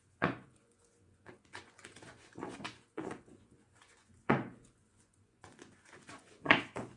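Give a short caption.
A deck of tarot cards being shuffled and handled: a string of irregular taps and slaps of the cards.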